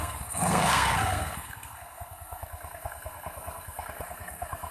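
Honda Vario 125 scooter's single-cylinder engine and open CVT, revved briefly about a second in, then dropping back to a steady, evenly pulsing idle. It sounds smooth, the CVT knock at low rpm having been cured by shimming with a piece of hose.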